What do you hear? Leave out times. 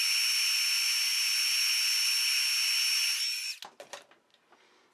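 Craft heat gun running, blowing hot air with a steady high whine over the rush of air, heat-setting expanding puff medium.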